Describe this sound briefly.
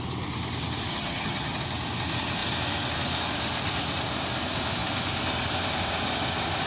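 New Holland 8080 combine harvester running steadily while cutting wheat.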